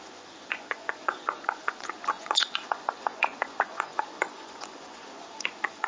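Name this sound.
parakeet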